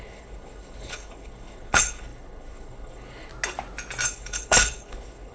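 Sharp clicks and knocks of a black plastic cup being pressed back over a tricycle's steel steering tube, a handful in all, the loudest about two seconds in and near the end.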